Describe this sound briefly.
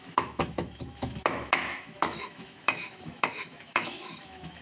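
Kitchen sounds as a glass lid is lifted off a bubbling pot.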